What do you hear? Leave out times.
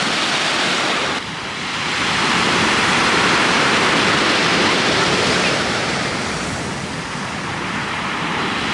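Sea surf breaking and washing up a beach: a steady loud rushing that swells and fades, with sudden steps in level a few times.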